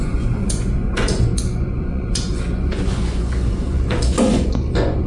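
Scattered clicks and knocks of an X-ray tube head and collimator being handled and moved into position on its stand, the loudest clack about four seconds in, over a steady low hum.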